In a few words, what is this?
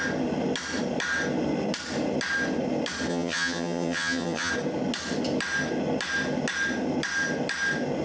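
hammer on anvil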